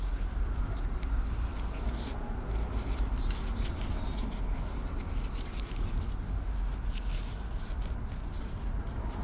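Nylon webbing rustling and scraping against itself and the fingers as it is worked into a water knot: a run of short, irregular rustles and soft scratches over a low steady rumble.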